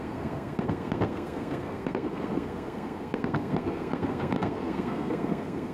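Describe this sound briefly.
Fireworks display.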